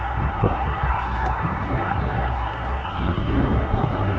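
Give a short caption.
Two Camaro drag cars run their engines in low, uneven rumbles at the starting line.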